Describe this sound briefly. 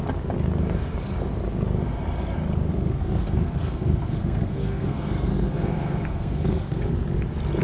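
Mother cat purring steadily in a low rumble beside her newborn kittens.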